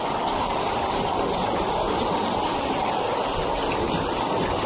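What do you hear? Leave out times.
Muddy rainwater runoff rushing steadily down an eroded gutter channel beside a dirt street.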